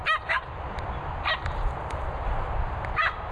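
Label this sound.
dog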